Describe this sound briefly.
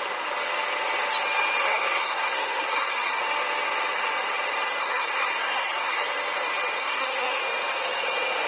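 DoAll horizontal metal-cutting bandsaw running steadily.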